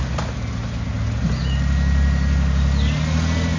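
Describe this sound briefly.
Jeep Wrangler engine crawling up a rocky ledge at low revs.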